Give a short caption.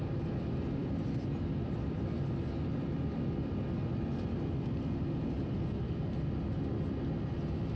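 Airbus A320 cabin noise during the climb after takeoff: the engines and the rush of air outside make a loud, steady drone with several low hums in it.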